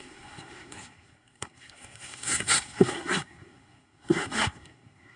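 Broad curved knife slicing tomatoes on a wooden chopping block: a run of quick cutting strokes about two seconds in and a shorter one about four seconds in, with the blade knocking on the wood.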